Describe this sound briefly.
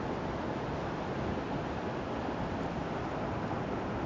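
Mountain stream rushing over boulders, a steady wash of water noise.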